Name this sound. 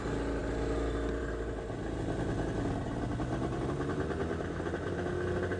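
outboard motor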